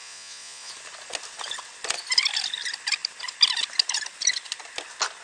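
Plastic row cover sheeting rustling and crinkling as it is handled, a dense run of irregular crackles and clicks that starts about a second in.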